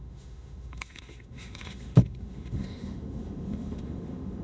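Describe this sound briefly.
Car running along, heard from inside the cabin: a steady low engine and tyre rumble.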